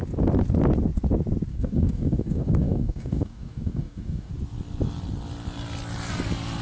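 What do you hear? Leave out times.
Wind buffeting the microphone in strong, irregular gusts.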